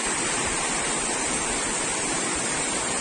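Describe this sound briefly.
Heavy rain pouring steadily onto a waterlogged lawn, a dense, even hiss of drops splashing into standing water. A steady high-pitched tone runs through it.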